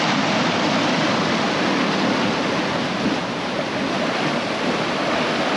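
Loud, steady rush of churning wake water and breaking waves along the hull of a Leopard 45 catamaran moving fast under sail in rough seas.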